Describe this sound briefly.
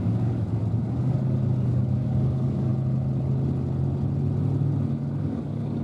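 Lifted mud-bog truck engines running steadily.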